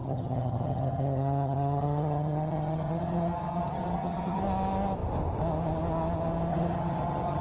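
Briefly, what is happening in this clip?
Formula Mazda's 13B two-rotor rotary engine, heard onboard, pulling hard through the gears.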